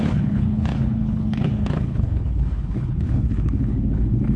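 ATV engines running as the quads churn through deep mud. A steady engine note holds for about two seconds, then gives way to a lower, closer engine rumble.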